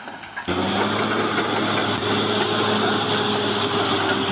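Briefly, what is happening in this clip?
Caterpillar D6R XL crawler bulldozer's diesel engine running at high revs under load while the blade pushes soil, the revs dropping away and climbing back up a few times.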